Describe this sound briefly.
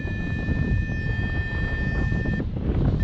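Airflow buffeting the microphone in flight.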